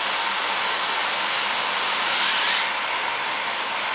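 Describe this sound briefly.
Construction heat gun blowing a steady hiss of hot air up onto an LED bulb's aluminium LED board, heating it to melt the solder so an LED can be lifted off.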